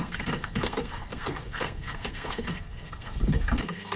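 Small whisk stirring cornstarch into milk in a stainless steel bowl, dissolving the starch: quick, irregular clicks and scrapes of the whisk against the metal.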